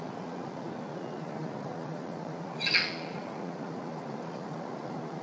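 Steady rumble of distant road traffic, with a short bird call about two and a half seconds in and faint high chirps around it.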